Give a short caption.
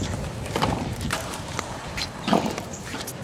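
Irregular footsteps and sharp clicks on pavement from a walk with two small dogs.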